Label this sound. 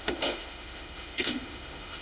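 spoon and bowl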